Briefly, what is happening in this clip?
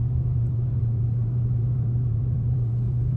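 A steady low machine hum, holding one pitch throughout.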